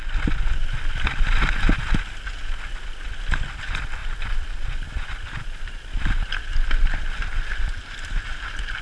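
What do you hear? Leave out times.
Mountain bike riding fast down a dirt trail: continuous wind buffeting on the microphone over the rumble of the tyres.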